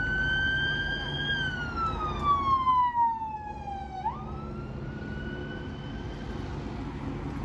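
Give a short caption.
Emergency vehicle siren.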